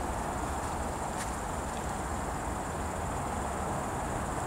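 Insects chirring steadily at a high pitch, crickets by the sound of it, over a steady low background rumble, with one faint tick about one and a half seconds in.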